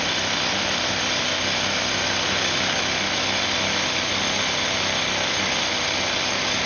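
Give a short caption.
Toku TS 55 rock drill on a Morath AK12 carrier's arm drilling into rock.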